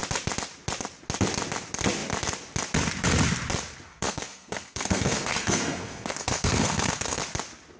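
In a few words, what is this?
fireworks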